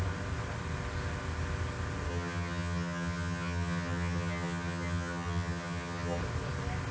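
Steady machine hum holding several fixed pitches, unchanging throughout.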